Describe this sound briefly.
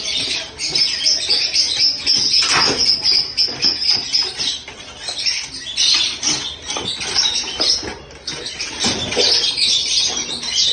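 Dogs eating home-cooked food from stainless steel bowls: a fast, continuous run of wet chewing, smacking and lapping.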